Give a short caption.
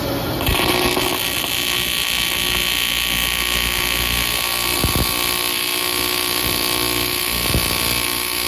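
AC TIG welding arc on aluminium, run at 60 Hz.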